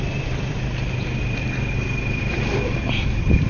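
Toyota HiAce ambulance idling: a steady low engine hum with a thin, steady high whine over it, and two soft thumps near the end.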